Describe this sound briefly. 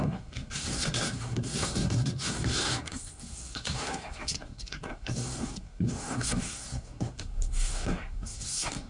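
Sheet of two-colour origami paper being folded and creased by hand: faint, irregular rustling and scraping strokes as fingers slide along and press the folds.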